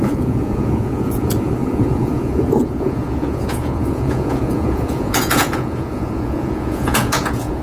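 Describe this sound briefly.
Wooden cattle squeeze chute with its gates and levers knocking and clanking at irregular intervals over a steady low rumble.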